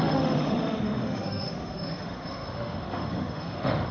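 Mack rear-loader garbage truck's diesel engine running as the truck passes and pulls up, growing slightly fainter. About four seconds in there is a short burst of noise.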